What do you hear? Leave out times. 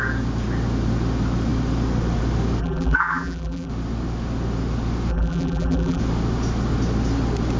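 Bombardier T1 subway car running through a tunnel, heard from inside the car: a steady low rumble and hum from its motors and wheels.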